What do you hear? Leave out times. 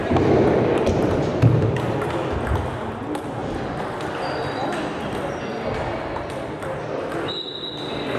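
Table tennis balls clicking off bats and tables, in quick rallies from several matches at once in a sports hall, over a murmur of voices.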